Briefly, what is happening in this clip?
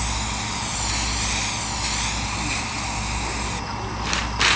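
Aerosol spray-paint can spraying in about five hissing bursts with short breaks between them.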